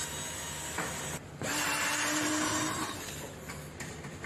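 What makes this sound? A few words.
cordless drill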